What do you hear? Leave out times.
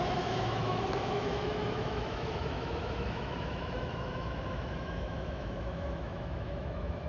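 Washington Metro Blue Line train pulling out of the station.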